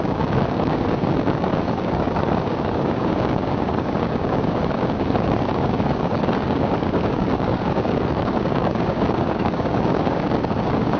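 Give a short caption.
Steady rush of airflow and wind noise on the microphone of a weight-shift microlight trike in cruising flight, blended with the running engine and pusher propeller.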